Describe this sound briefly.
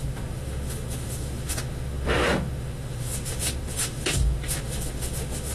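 Baseball trading cards being thumbed through and slid off a stack by hand: faint scattered rustles and light ticks of card stock, over a low steady hum.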